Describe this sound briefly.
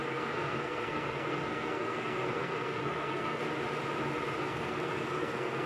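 Ship's engine-room machinery running steadily: a constant loud mechanical din with a steady high whine over it.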